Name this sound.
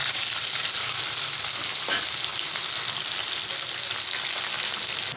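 sizzling oil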